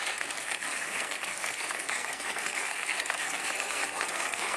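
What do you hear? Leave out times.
A crowd of schoolchildren applauding: many hands clapping in a steady, unbroken run.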